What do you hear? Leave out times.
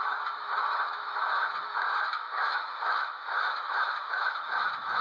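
Tsunami sound decoder in an HO-scale Athearn ES44AC model locomotive playing its diesel engine start-up sound through the model's small speaker.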